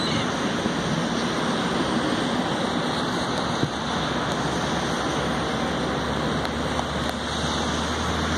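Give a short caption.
Steady hiss of rain.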